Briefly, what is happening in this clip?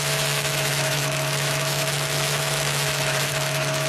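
Motorcycle engine running steadily at cruising speed.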